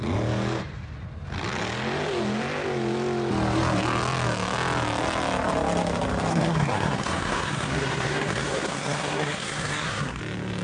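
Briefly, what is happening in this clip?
Pickup truck's engine revving hard as it ploughs through a mud pit. The pitch swings up and down.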